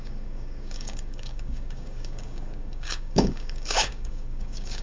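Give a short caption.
Foil wrapper of a 2024 Bowman Chrome baseball card pack being torn open and crinkled by hand, in a series of short crackles.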